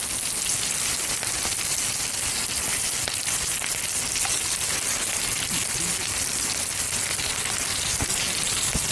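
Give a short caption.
Wood fire in a fire-pit grill crackling, with scattered sharp pops over a steady hiss, and meat sizzling on the grill grate.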